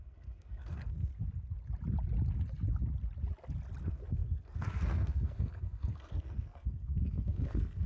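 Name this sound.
wind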